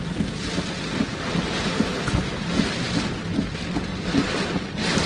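Hurricane wind and heavy rain: a steady rushing noise with frequent low rumbles and knocks from gusts. The sound changes abruptly about five seconds in.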